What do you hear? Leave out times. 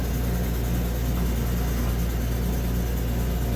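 A steady low machine hum with an even hiss, broken by a few faint light clicks.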